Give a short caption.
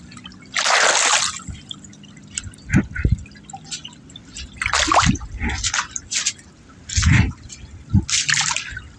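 Footsteps wading through shallow floodwater.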